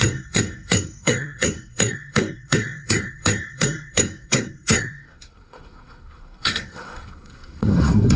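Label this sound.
anvil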